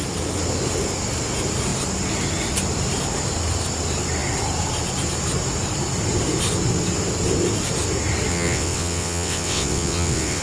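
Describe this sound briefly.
Outdoor ambience with a steady high hum under a low rumble.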